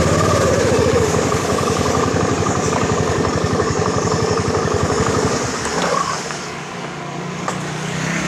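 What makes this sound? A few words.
motorcycle engine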